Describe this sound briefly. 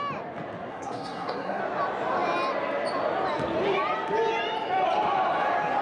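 A basketball bouncing on a hardwood gym floor during live play, under the steady shouting and chatter of players, benches and spectators in a large gym.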